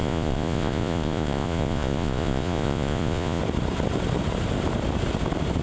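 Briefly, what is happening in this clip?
Single-engine propeller aircraft's engine and propeller heard from inside the cockpit: a loud, steady drone on final approach.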